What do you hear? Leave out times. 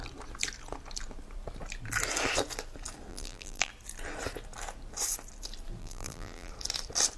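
Close-miked biting and chewing of whole raw shrimp in a spicy marinade: shells crunching, with many small crackling clicks and a few louder crunches spread through.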